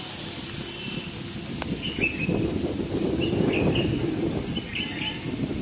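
Birds chirping in short calls, over a low noise that grows louder about two seconds in and fades near the end.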